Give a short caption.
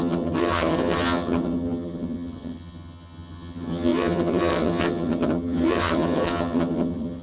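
Lamborghini Aventador's V12 being revved hard while standing still: about six quick blips in two groups, each climbing steeply in pitch and falling back, with sharp cracks at the top of each blip.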